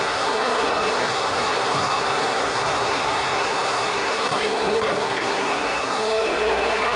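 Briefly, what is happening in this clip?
Backpack vacuum cleaner running steadily on carpet, a constant motor whine over its airflow. A few light knocks are heard here and there.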